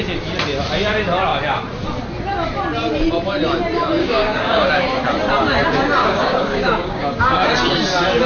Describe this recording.
Walking in the traditional market inside